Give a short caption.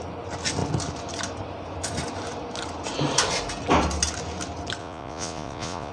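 Fingers wiping and scraping the last of the curry off a stainless steel plate, with many short, irregular clicks and scrapes on the metal and mouth sounds of licking the fingers clean.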